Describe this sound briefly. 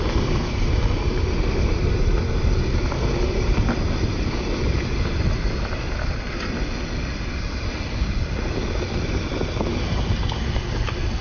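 Mountain bike ridden at speed on a rough track: wind rushing over the camera microphone and the tyres rumbling.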